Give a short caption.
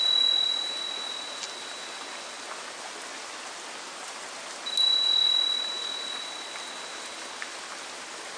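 Soft chime tones over a faint steady hiss.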